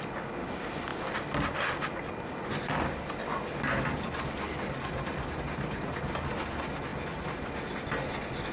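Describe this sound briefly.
A cloth rag rubbing spirit-based mahogany stain onto a wooden saw handle: faint.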